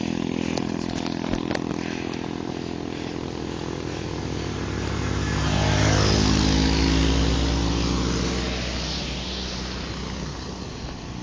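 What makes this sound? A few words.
vehicle engine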